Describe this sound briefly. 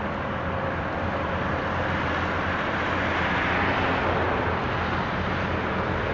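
Road traffic noise from a busy multi-lane road.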